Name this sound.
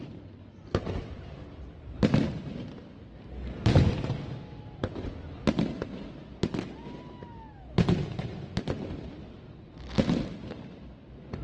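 fireworks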